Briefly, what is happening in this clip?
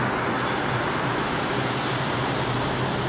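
Steady rumble of an Ukko-Pekka steam locomotive approaching from a distance.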